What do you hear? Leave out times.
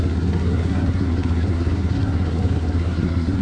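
A boat engine running steadily with a deep, even hum that holds unchanged throughout, driving the boat slowly through a thick mat of water hyacinth.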